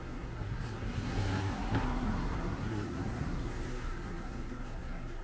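A motor vehicle running close by, its noise swelling about a second in and easing off, over a steady low hum.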